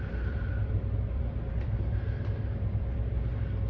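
Steady low room hum, with a few faint clicks and rustles of a plastic Blu-ray case and its paper cover insert being handled.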